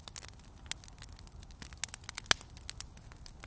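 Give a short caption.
Wood bonfire crackling, with irregular sharp snaps over a faint low rumble.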